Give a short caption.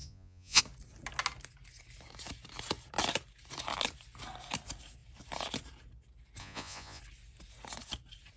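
Paper trading cards and their packaging being handled as a pack is opened and the cards are slid apart and fanned.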